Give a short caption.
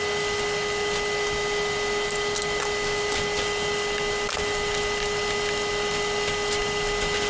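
Scattered small clicks and taps of screws, small tools and axle parts handled by hand while an RC rock crawler's front axle and knuckle are worked on, over a steady electrical hum.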